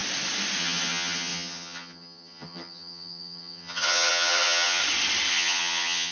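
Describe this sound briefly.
Steady hiss of something being poured into a bucket, in two pours.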